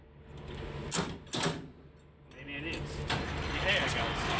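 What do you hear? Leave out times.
Semi-trailer landing-gear crank.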